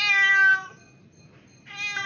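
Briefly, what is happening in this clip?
Tomcat's mating calls.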